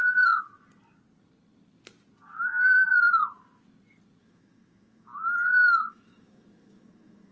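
Recording of a red fox calling: three high, clear calls, each rising and falling in pitch and lasting under a second, about three seconds apart.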